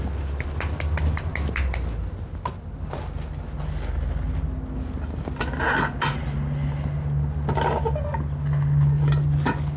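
Tortilla press being worked by hand: a run of sharp clicks and knocks from the press and its lever, with a loud clack about six seconds in as the handle is brought down.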